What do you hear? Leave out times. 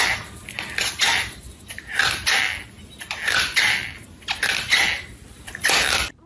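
Cats in a run of short clips: first a quick burst of about seven sharp cries.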